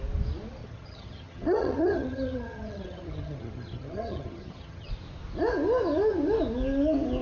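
An animal's long, wavering, whine-like cries: one starts sharply about one and a half seconds in and runs for a couple of seconds, and a second one begins about five and a half seconds in, with the pitch swooping up and down.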